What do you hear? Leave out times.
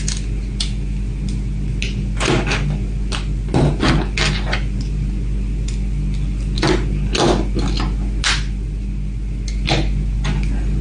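LEGO plastic bricks clicking as they are handled and pressed together.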